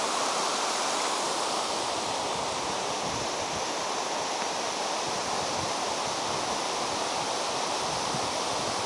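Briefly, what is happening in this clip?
Steady rushing of a flooded river running fast over rocky rapids.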